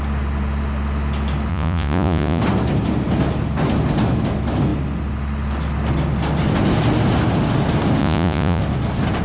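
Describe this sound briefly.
A heavy diesel engine idling.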